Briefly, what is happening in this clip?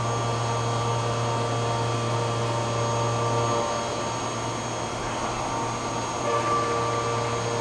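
Haas Mini Mill CNC spindle running a 3/8-inch IMCO Streaker end mill through adaptive clearing of a production part, with coolant mist spraying.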